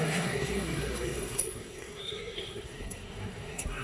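A motorcycle's engine hum fading over the first two seconds or so as it moves away. It leaves a quieter lane with a few faint light ticks and a short high tone.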